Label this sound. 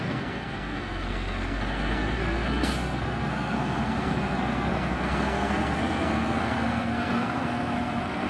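motor grader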